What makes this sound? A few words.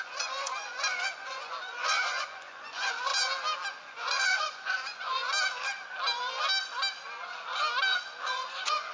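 geese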